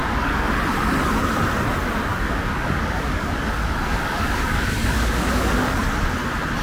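Steady city street traffic noise from cars driving along the road beside the sidewalk, with a constant low rumble. One short sharp tick near the end.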